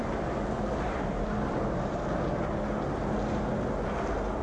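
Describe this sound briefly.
Skateboard wheels rolling on a smooth indoor hallway floor: a steady rolling rumble with occasional clicks of the board.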